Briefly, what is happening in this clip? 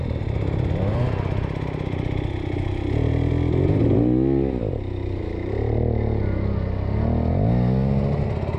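Enduro dirt bike engines revving hard, rising and falling again and again as the bikes claw their way up a steep, leaf-covered slope.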